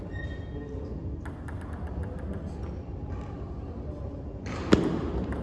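Table tennis ball strokes: a few faint taps, then a sharp, loud click from the ball about five seconds in as play starts on the serve.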